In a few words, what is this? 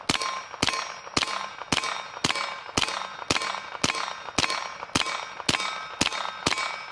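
gunshots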